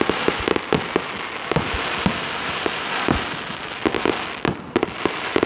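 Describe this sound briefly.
Fireworks display: rapid, dense volleys of sharp bangs from bursting aerial shells and rockets over a continuous crackle.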